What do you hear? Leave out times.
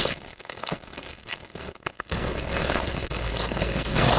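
Close-up eating and handling sounds: a metal spoon scraping and clicking against clear plastic dessert cups, with the plastic crinkling as a cup is handled.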